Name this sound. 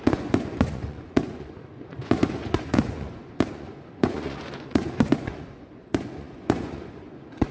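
fireworks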